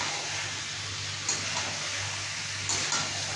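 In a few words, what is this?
frying pan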